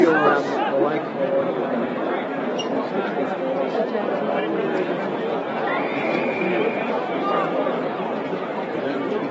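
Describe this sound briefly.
Indistinct voices of spectators and players chattering and calling out across the football ground.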